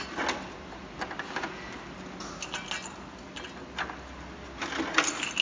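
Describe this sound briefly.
Irregular plastic clicks, taps and rattles as ABS plastic baluster mold sections are pressed together and fastened with small plastic clips, and as clips are picked from a pan full of them.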